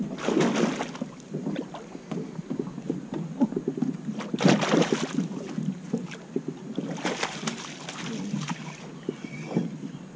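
Water splashing and sloshing beside a small wooden boat in three short bursts, with scattered light knocks.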